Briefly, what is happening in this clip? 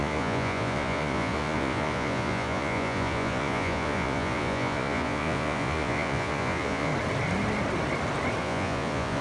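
Steady rush of river water pouring over a low weir.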